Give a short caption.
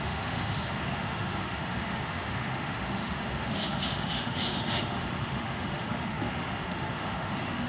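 Steady outdoor background rumble.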